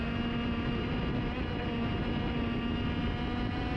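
Racing kart engine held flat out at high, nearly steady revs, heard from onboard the kart, its pitch dipping slightly about a second in and coming back up.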